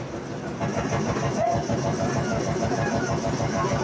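A motor vehicle's engine running with an even low throb, getting louder about a second in, with one short high-pitched sound partway through.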